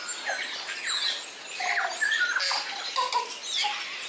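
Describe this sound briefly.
A mixed chorus of birds chirping and whistling over one another, a busy overlapping stream of short calls with a few louder ones standing out. The birds feeding with the kererū in this fruiting tree include tūī, bellbirds, kākā, thrushes and starlings.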